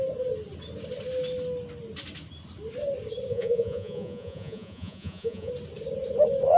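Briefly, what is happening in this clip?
Spotted dove (tekukur) cooing.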